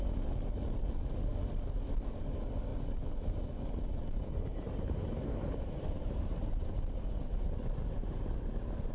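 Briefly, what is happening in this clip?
Motorcycle engine running steadily under hard throttle at speed, heard from on the bike itself.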